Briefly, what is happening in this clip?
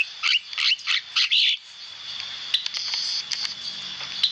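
Javan myna (jalak kebo) singing vigorously.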